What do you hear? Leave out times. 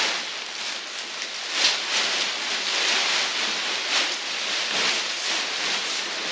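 The ultralight nylon rainfly of a Big Agnes Copper Spur UL2 tent rustling as it is shaken out and pulled over the tent frame.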